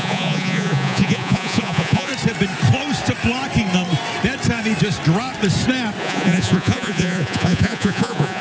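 Men's voices talking over a stadium crowd's background noise, with scattered sharp knocks.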